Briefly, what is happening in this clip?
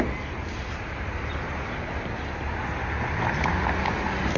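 A few sharp plastic clicks and knocks from handling a five-head rotary shaver.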